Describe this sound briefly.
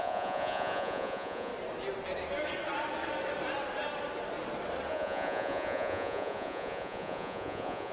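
Echoing indoor pool during a water polo game: players and bench shouting, with several short, high whistle blasts from the referees.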